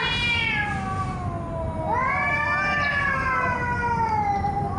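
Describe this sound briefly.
Domestic cats yowling in a face-off: about five long, drawn-out calls that waver up and down in pitch, the kind of caterwauling cats make in a tense standoff.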